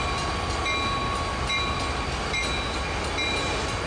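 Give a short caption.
Horn of a Norfolk Southern diesel freight locomotive passing.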